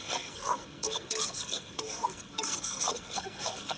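Flat metal spatula scraping and stirring onion-tomato masala around a dark iron kadai in quick, irregular strokes, about three a second, with the paste sizzling in the oil as it is fried down.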